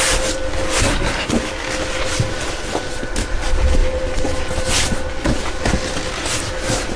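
A vinyl-covered seat-back cushion being handled and pushed into place on a bench seat: irregular rubbing and rustling with scattered bumps and knocks. A faint steady hum runs underneath.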